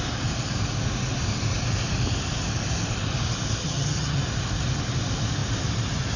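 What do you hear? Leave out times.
Waterfall pouring into a river: a steady rush of falling water with a strong low rumble.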